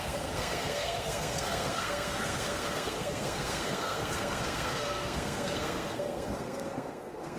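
Shinkansen bullet train passing at speed: a loud, steady rush of wheel and air noise that eases off near the end as the train goes by.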